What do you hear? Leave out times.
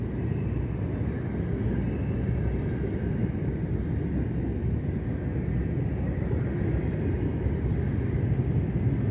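Freight train of covered hopper cars rolling past close by, a steady loud rumble of wheels on rail.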